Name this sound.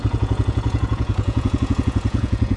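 motorcycle engine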